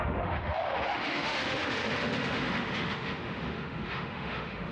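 A U.S. Air Force Thunderbirds F-16 fighter jet flying past with its smoke on. Its engine roar swells about a second in, then slowly fades as it moves away.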